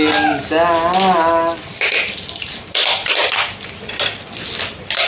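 A voice briefly singing a few notes. Then comes a string of sharp clicks and taps from hands working the air conditioner's pipe fittings.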